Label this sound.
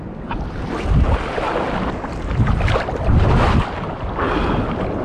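ocean waves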